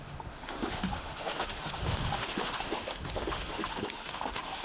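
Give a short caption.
A hooked fish thrashing at the surface beside a kayak as it is reeled in.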